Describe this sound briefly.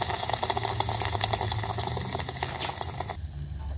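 Braided yeast-dough donuts deep-frying in hot oil.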